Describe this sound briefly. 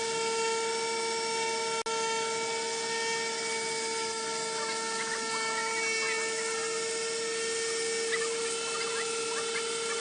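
Handheld power disc sander running steadily with a high, even whine as it grinds old paint and filler off a yacht's hull.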